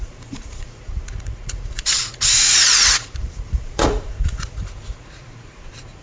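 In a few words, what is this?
holster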